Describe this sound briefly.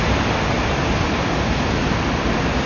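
Steady rushing of a dam spillway waterfall and the fast river below it, swollen with post-blizzard snowmelt runoff. Wind buffets the microphone in a few low gusts.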